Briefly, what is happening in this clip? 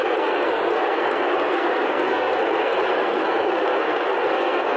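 Steady hiss from a Yaesu FT-897D FM radio receiver with no signal coming in, loud and even.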